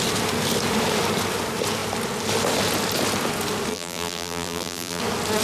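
Honeybees buzzing in a steady, droning hum, with a few short rustles now and then.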